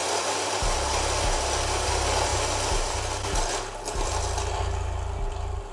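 Fellow Ode brew grinder's motor and 64 mm flat burrs grinding a 20 g dose of coffee beans at grind setting 5, a loud, steady grinding whir.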